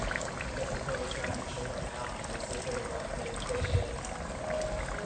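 Egg rolls deep-frying in a pot of oil, a steady sizzle full of small crackles. Metal tongs click now and then, with a soft knock about three and a half seconds in as one egg roll is lifted out of the oil.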